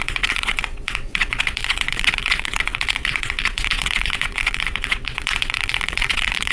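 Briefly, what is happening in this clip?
Fast, continuous typing on a plateless studio kestra NUE custom mechanical keyboard with lubed, filmed FFFF switches on 57g springs and CRP keycaps.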